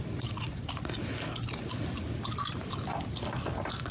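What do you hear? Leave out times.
Close-miked gum chewing.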